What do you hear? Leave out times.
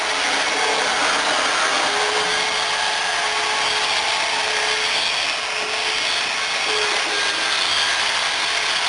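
Two HO-scale Tenshodo EF15 electric locomotive models running double-headed: the motors and gearing give a steady whirring with a faint wavering hum, over the rolling of metal wheels on the rails.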